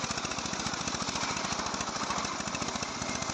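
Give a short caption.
Large circular saw blade ripping lengthwise through a mahogany log, making a loud, continuous cutting noise that shifts in tone a few times as the cut goes on.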